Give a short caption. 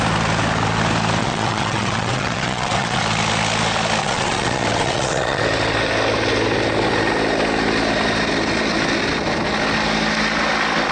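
Bell 412 twin-turbine helicopter running on the ground, a loud steady rotor and engine sound.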